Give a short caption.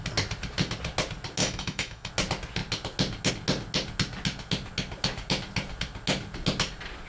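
Drumsticks tapping lightly on an acoustic drum kit: a fast, uneven run of sharp taps over a faint low hum.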